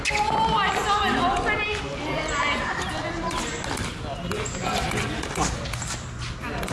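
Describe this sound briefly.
Pickleball rallies: repeated sharp pops of paddles striking a plastic pickleball.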